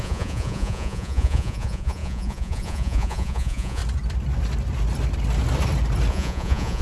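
Volkswagen Kombi van driving slowly over a dirt road in second gear, heard from inside the cab: a steady low rumble of engine and tyres, with the body shaking and rattling on the rough surface.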